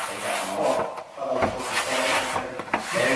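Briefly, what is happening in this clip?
A sponge scrubbing a plastic cutlery drawer insert, with repeated back-and-forth rubbing strokes at an uneven pace.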